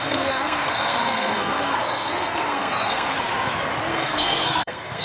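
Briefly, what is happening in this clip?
Volleyball game in a large hall: many voices of players and spectators talking and calling, with sharp hits of volleyballs being played.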